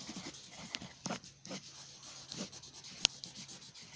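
Pencil writing on paper: short scratching strokes as letters are written, with one sharp click about three seconds in.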